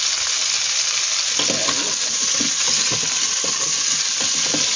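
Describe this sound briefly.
Raw chicken feet sizzling in hot oil with sautéed garlic and onion in a metal pot, a steady frying hiss, while a metal spatula stirs them with frequent scrapes and knocks against the pot. The feet are being seared before the soy sauce and other adobo ingredients go in.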